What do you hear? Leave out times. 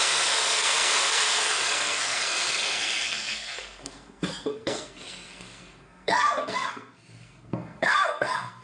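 Corded electric drill spinning a chopstick against a wood block: a short burst.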